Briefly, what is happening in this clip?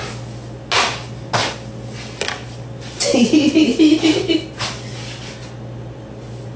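A large spoon knocking against a pot and kitchen utensils clattering a few times, over a steady low hum.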